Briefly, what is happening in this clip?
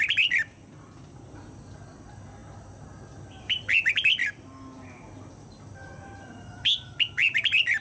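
Red-whiskered bulbul singing.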